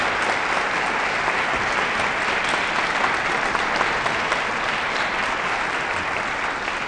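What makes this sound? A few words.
audience applause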